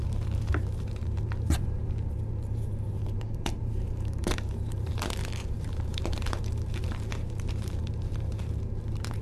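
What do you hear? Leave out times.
Hands crushing and squeezing crumbled gym chalk blocks and powder, topped with holi powder and starch: irregular sharp crunches and crackles as chunks break, with soft crumbling in between. A steady low hum runs underneath.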